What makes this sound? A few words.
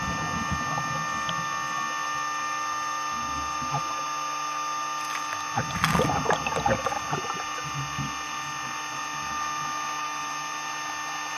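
regulator bubbles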